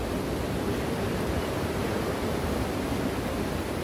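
Small waves breaking and washing up a sandy beach: a steady rushing noise.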